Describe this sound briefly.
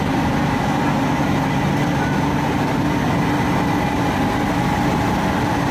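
Rubber hose production line running.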